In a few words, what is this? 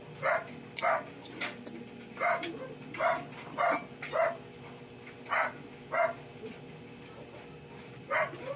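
dog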